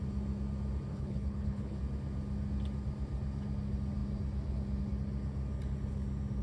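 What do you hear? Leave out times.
Crane truck's diesel engine running steadily, a constant low drone with a steady hum.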